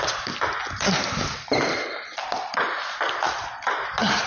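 Table tennis rally: sharp clicks of the ball striking rubber-faced bats and bouncing on the table, a few every second at an uneven pace, the hardest hits about a second in and near the end. Each click rings briefly in a large hall.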